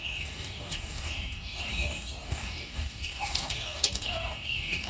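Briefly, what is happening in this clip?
Young domestic turkeys giving short, faint chirps and peeps scattered throughout.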